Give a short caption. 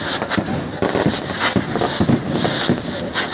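Non-stop fireworks: rockets launching with hissing spark trails amid rapid, dense pops and bangs of firecrackers.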